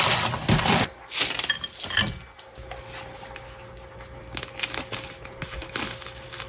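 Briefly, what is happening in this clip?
Close handling sounds.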